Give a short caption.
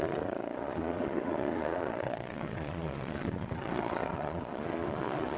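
Airbus A320's twin jet engines running at taxi power as the airliner taxis and turns: a steady jet rumble and whine that swells and eases slightly.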